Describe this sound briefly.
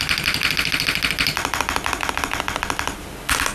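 Fast continuous typing on a QK65 R2 mechanical keyboard: gasket-mounted FR4 plate, Tecsee Aurora switches, lubed TX stabilisers, PBTFans keycaps, plate and case foam.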